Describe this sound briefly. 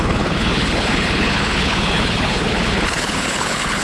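Tour helicopters running on the helipads: a loud, steady turbine and rotor rumble.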